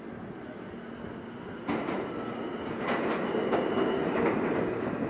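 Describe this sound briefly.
R160 subway train pulling into the station.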